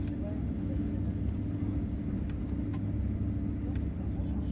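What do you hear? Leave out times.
Steady rumble and rolling noise of a Thalys TGV high-speed train heard inside the passenger cabin while running at speed, with scattered light clicks.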